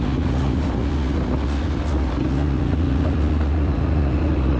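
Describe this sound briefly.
Triumph Scrambler 900's parallel-twin engine through a ZARD aftermarket exhaust, running on light throttle in slow traffic. The engine note rises and falls gently with small throttle changes.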